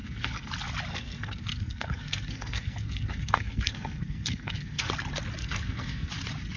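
Bare feet and hands splashing and squelching in shallow muddy water, many short irregular wet splats, over a steady low rumble.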